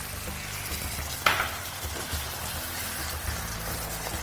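White wine poured into a hot paella pan of frying rice, chorizo and peppers: the pour sets off a sizzle, with one sudden loud hiss about a second in that quickly dies back to a steady sizzle.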